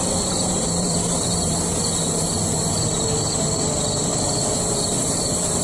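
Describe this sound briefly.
Crickets chirring steadily.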